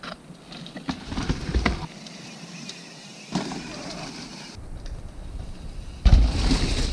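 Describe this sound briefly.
Mountain bike riding on a dirt trail: tyre rumble and scattered knocks and rattles, with wind buffeting the camera microphone.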